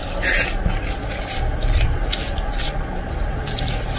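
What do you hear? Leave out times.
A metal spoon scraping and clinking against a ceramic plate as it scoops up rice.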